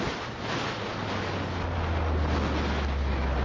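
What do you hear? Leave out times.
Ariel Atom's engine revving up and down under heavy wind rush in the open cockpit, with the pitch rising and falling through gear changes.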